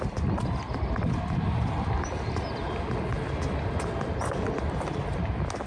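Footsteps on stone paving: irregular hard clicks over a steady low city rumble, with the sharpest click about three quarters of the way through.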